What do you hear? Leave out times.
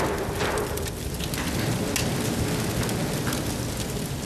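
Wood fire burning in a cremation pit, rumbling with scattered sharp crackles and pops.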